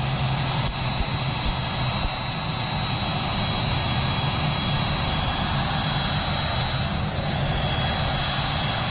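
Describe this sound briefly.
Boeing 767-300F's General Electric CF6-80C2 turbofan engines running steadily, a continuous rush with a high whine of several steady tones over a low hum.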